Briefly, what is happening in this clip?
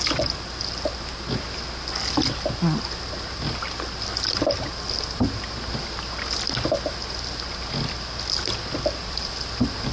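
Canoe paddle strokes on calm water.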